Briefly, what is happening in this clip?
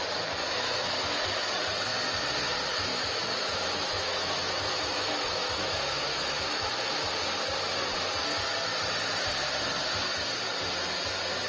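Handheld hair dryer running steadily on full blow, an even rush of air with a steady high hiss. Its fan has been cleaned of oily dust and hair strands and now turns freely, with no more of the noise it made before the cleaning.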